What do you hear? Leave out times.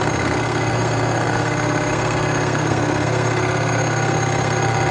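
Front-loading washing machine on a 1200 rpm spin, its drum spinning at a steady high speed: an even whine and hum that does not rise or fall.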